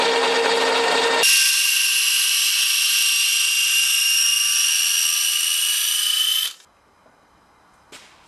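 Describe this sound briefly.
Electric linear actuators running as they lift the folding rear deck.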